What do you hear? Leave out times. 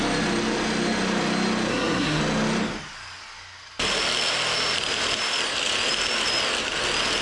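Electric power saw cutting through the wooden framing of a garage door opening, running in several separate cuts with short stops between them. Its high motor whine sags in pitch as the blade works through the wood.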